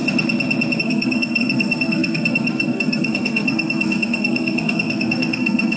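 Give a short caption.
Alpha automatic key cutting machine milling a car laser key: the spindle motor runs with a steady high whine over a dense lower cutting hum.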